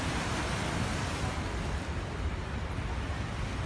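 Churning floodwater of a river in flood, a steady rushing noise, recorded on a phone.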